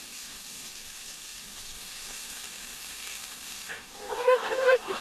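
Hot oil sizzling faintly in a pot as a whole chicken deep-fries. About three and a half seconds in, men's voices and laughter come in, played backwards.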